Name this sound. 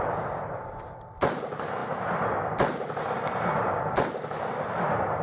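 rifle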